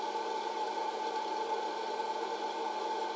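Presto PopLite hot air popper's fan motor running with a steady whir and hum, blowing hot air over the corn kernels in its chamber. No kernels pop yet: this is the heating stage before popping starts.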